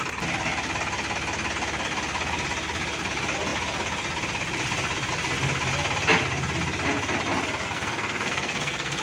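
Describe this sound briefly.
Sonalika DI-47 RX tractor's diesel engine running steadily.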